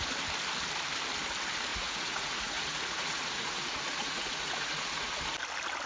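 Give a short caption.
Shallow rocky stream running and splashing over boulders, with small cascades spilling into a pool.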